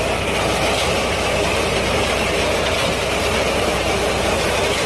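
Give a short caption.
A Powertrac Euro tractor's diesel engine runs steadily while a reaper binder cuts and ties wheat.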